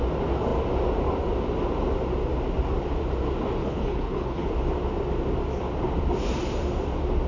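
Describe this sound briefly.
R62A subway car in motion, heard from inside the car: a steady rumble of wheels on rail with the car body rattling.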